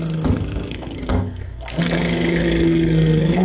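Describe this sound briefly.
Bathwater splashing and sloshing as a baby moves his hands in a bathtub, with a few sharp clicks and a steady low hum that steps between two close pitches.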